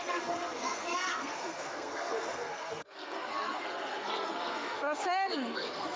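A crowd of children chattering and calling out over one another, with a few shrill high voices standing out. The sound breaks off briefly about halfway through and the chatter resumes.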